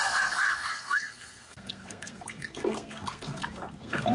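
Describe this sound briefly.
Toilet flushing: water rushing and swirling in the bowl while a cat paws at it, with a few dull thumps early in the rush.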